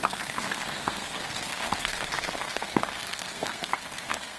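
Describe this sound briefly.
Battered pork pieces deep-frying in hot oil in a frying pan, a dense sizzling crackle.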